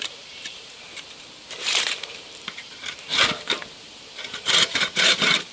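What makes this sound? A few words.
wood chopping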